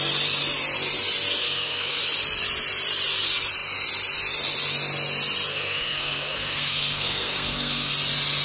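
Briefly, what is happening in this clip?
StarQ W3 electric pressure washer running steadily, its motor and pump humming under a loud hiss of spray as it pushes thick foam out through a foam cannon.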